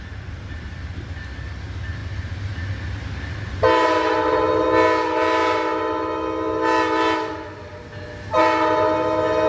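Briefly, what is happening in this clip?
Multi-chime air horn of an Amtrak GE Genesis P42DC diesel locomotive.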